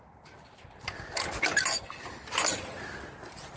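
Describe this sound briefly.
HK USP airsoft pistol firing four single shots at uneven intervals, each a sharp crack.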